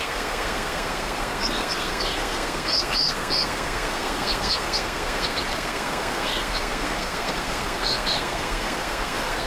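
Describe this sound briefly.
Steady rush of a shallow creek flowing over rocks.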